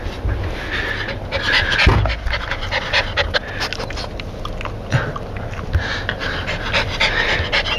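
Jack Russell terrier panting right at the microphone in a run of quick puffs, with one sharp thump a little over one and a half seconds in.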